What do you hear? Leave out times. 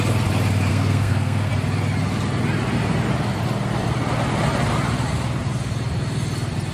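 Wooden roller coaster train running over its track, a loud low rumble that carries on with shifts in level.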